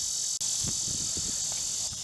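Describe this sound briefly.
Insects droning steadily in a high, even band.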